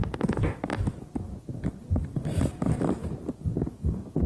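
Heavy footfalls and thuds from the upstairs apartment, heard through the ceiling: irregular stomping impacts, several a second at first, then more spaced out, with the loudest thump near the end.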